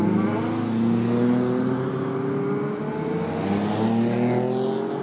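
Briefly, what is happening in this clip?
Cars passing close by one after another, about seven in all, each engine note rising as it approaches and dropping in pitch as it goes by.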